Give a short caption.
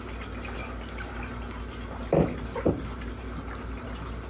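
Hands kneading a ball of soft dough in a bowl.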